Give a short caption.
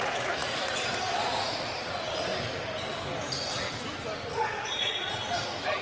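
Basketball dribbled on a hardwood gym floor amid crowd voices and shouts, echoing in a large gymnasium.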